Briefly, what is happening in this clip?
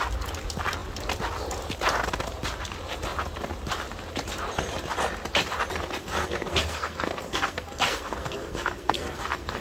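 Footsteps crunching on packed snow at a steady walking pace, with a low rumble under them.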